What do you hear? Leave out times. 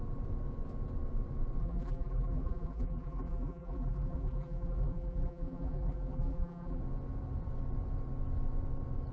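Cabin noise inside a Scania double-decker coach under way: a steady low rumble with a few steady whining tones over it.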